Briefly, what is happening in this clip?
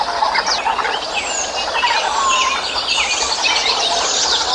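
A chorus of many wild birds singing and chirping at once: overlapping short chirps and trills, dense and continuous.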